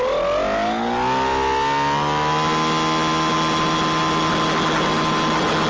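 Brushless electric motor and propeller of a Finwing Penguin RC plane spinning up at low throttle: its whine rises in pitch over about two seconds, then holds steady and dips slightly near the end, as the plane taxis slowly on the ground.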